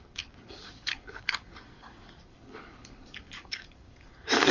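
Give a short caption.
Close-miked eating of bibimmyeon (spicy cold noodles) with raw beef. Soft wet chewing and small mouth clicks come first.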